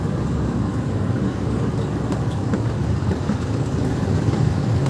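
Steady low engine rumble of a motor vehicle, with a few faint light clicks now and then.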